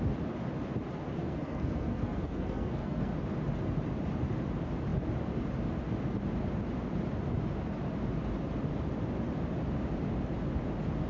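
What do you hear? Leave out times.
Steady low rumble with a rushing hiss as a pushed convoy of loaded river barges passes close by: wind buffeting the microphone mixed with water washing along the barges' bows and hulls.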